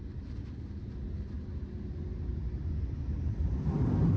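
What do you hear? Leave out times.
LaserWash 360+ touchless automatic car wash running: a steady low rumble with a faint hum.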